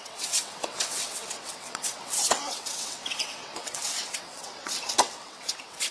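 Tennis balls being struck with rackets and bouncing on a hard court: a string of sharp pops at an uneven pace, the loudest about two and five seconds in.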